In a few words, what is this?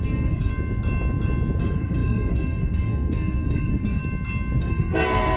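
train horn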